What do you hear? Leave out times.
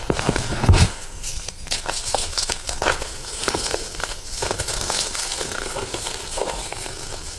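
Hands crushing and crumbling lumps of re-formed gym chalk in loose chalk powder: a continual soft crunching and gritty crackle.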